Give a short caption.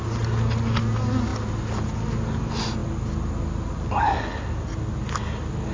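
Honeybees buzzing around an opened hive during an inspection: a steady low hum.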